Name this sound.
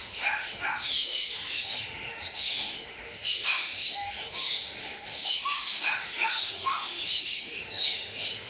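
dog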